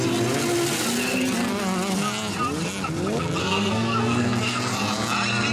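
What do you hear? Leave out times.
Several bilcross race cars' engines revving hard on a dirt track. Their overlapping engine notes climb and drop again and again with each gear change and lift for the corners.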